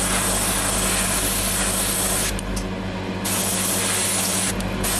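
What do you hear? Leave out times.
Airbrush spraying paint.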